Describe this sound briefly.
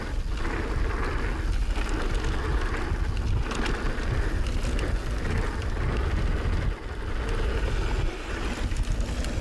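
Mountain bike rolling fast downhill on a dirt and gravel trail: tyres crunching over the surface and the bike rattling with many small knocks, under heavy wind buffeting on the microphone.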